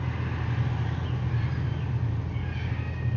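A steady low mechanical hum, with faint high wavering sounds above it.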